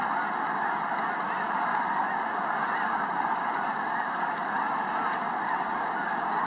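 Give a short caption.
A huge flock of snow geese calling all at once: a steady wall of overlapping honking calls, with no single bird standing out.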